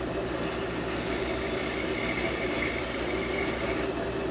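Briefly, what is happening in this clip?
Large bandsaw running.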